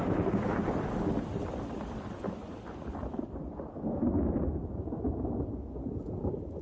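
Thunder rumbling, loudest at the start and dying away, with a second rolling rumble about three and a half seconds in.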